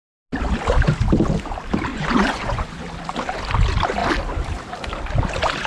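Silence for under a second, then the sound cuts in abruptly: canoes being paddled on open water, with paddle strokes and water washing along the hulls, and wind buffeting the microphone.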